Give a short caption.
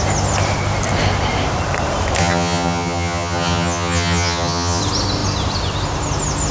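Songbird singing faintly in the trees.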